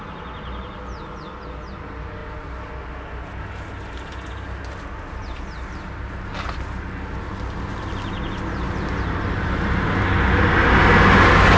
Best listening experience on headphones.
Emerging and decaying traffic sounds with laid back bird vocalisations.
Recording and monitoring gear: Zoom F4 Field Recorder, LOM MikroUsi Pro, Beyerdynamic DT 770 PRO/ DT 1990 PRO.
Thüringen, Deutschland, 23 July 2020